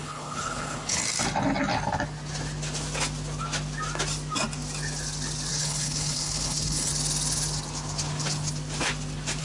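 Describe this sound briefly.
Moulding sand tipped from a round metal pan into a wooden foundry flask.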